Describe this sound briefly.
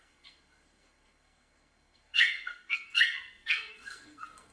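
Dog barking.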